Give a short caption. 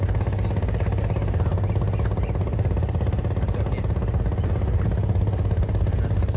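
A steady low engine rumble that runs evenly, with no change in pitch or level.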